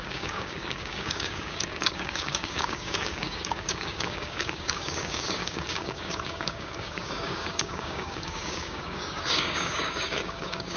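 People eating at a table: scattered sharp clicks and knocks of chopsticks on bowls and the grill pan, with a few short bursts of slurping, over a steady hiss.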